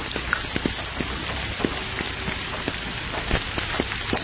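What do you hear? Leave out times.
Steady rain falling into a puddle and onto wet ground, many separate drops ticking against the water over a constant hiss.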